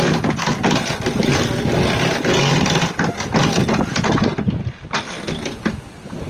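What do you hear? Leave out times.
Sailboat winch being cranked by hand with a winch handle, its ratchet clicking rapidly, over wind buffeting the microphone.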